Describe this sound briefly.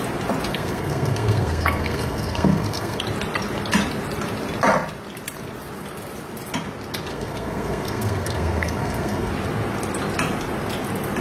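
Oil sizzling around lightly fried hard-boiled eggs in an aluminium pressure-cooker pot. Several sharp knocks come as a spoon lifts the eggs out.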